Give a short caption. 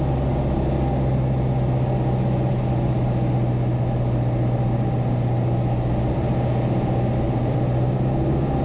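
Piper Cherokee 140's four-cylinder Lycoming engine and propeller droning steadily, heard inside the cabin during the approach.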